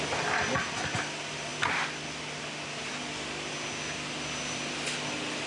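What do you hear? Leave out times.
A steady mechanical hum, like an electric motor running.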